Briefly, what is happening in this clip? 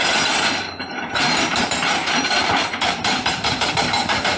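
Epiroc (Atlas Copco) MM1500 hydraulic rock breaker on an excavator hammering rock with a fast run of blows. It lets up briefly a few times.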